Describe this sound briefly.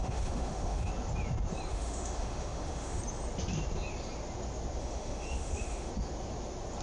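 Outdoor ambience of insects and birds: a high insect trill that comes and goes.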